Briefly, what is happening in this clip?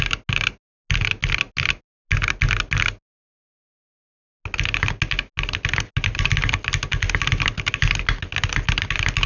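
Typing on a Bakeneko60 aluminium 60% mechanical keyboard with Korbs linear switches, cherry-profile PBT keycaps and EVA foam inside.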